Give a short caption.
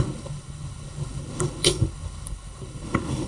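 Lock picks working inside a Robur 2391 safe deposit box lock: irregular sharp metallic clicks and ticks, a few much louder, with soft scraping between them.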